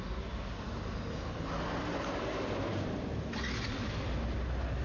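Low, steady rumble of motor vehicle engines and road traffic, growing louder in the second half, with two brief rushing swells in the middle.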